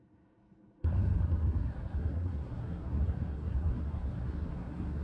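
Steady road and engine rumble heard from inside a car cruising on a motorway, with tyre and wind noise, starting abruptly about a second in after a quieter cabin hum.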